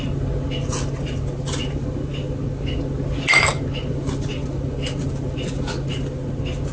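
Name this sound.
spoon and bowl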